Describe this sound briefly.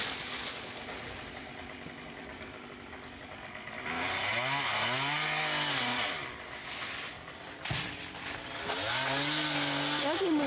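Chainsaw cutting into a coconut palm, revving up under load in about five loud bursts with its pitch wavering. It drops back to a lower idle between the cuts.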